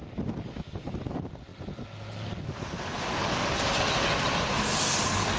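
Wind buffeting the microphone over a low engine and road rumble as the open classic car rolls along. About two and a half seconds in, this gives way to a steadier, louder traffic noise.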